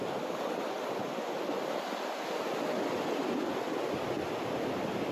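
Ocean surf breaking offshore and washing up a flat sandy beach: a steady rush of whitewater with no single crash standing out.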